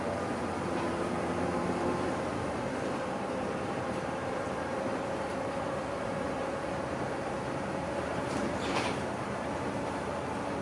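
Bus running at cruising speed, heard from inside the cabin: steady engine and road noise with a faint steady whine, and a brief hiss about eight and a half seconds in.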